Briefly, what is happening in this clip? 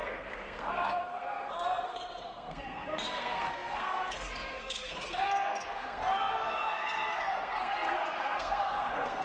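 Live basketball play on a hardwood court in a large arena: the ball bouncing as it is dribbled, mixed with players and benches shouting and calling out throughout.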